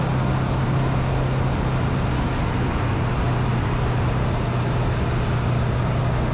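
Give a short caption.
Honda Rebel 500's parallel-twin engine running at a steady cruise in sixth gear, a constant low drone, under the steady rush of wind past the moving motorcycle.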